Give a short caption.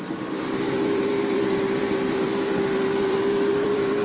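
Motorboat engine running at speed with the wake rushing past and wind on the microphone.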